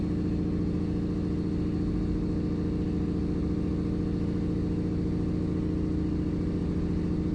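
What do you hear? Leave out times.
A vehicle engine running at a constant speed, a steady drone that does not change.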